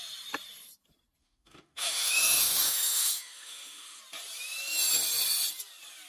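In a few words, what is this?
power tool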